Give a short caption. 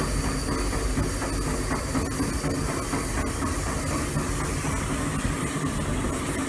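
Passenger train in motion: a steady rumble of steel wheels running on the rails.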